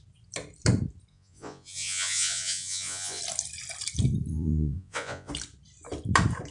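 A stream of water poured into a pot of beef curry for about two seconds, hissing and splashing, with a wooden spoon knocking against the aluminium pot and stirring the wet curry before and after.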